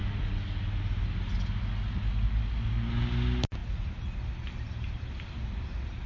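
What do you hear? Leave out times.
A vehicle engine idling.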